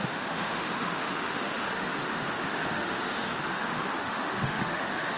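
Heavy rain and floodwater rushing along a flooded street: a steady, even hiss, with a few brief low rumbles near the end.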